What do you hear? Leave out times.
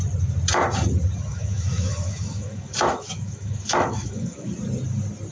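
Cleaver dicing a tomato on a wooden cutting board: about seven sharp knocks of the blade against the board at uneven intervals, over a low steady hum.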